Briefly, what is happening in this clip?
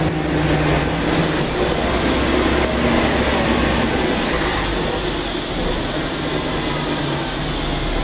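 Scania L113CRL bus heard from inside the cabin: its rear-mounted Scania DSC1171 11-litre six-cylinder turbo diesel running under way, a steady low hum over road rumble.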